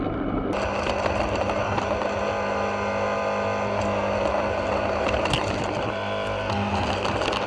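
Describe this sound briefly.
Yard Machines walk-behind lawn mower's small petrol engine running steadily under load while mowing grass.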